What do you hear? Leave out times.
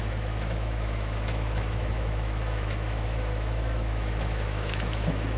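Yanmar compact tractor's diesel engine running steadily, with a few short knocks along the way.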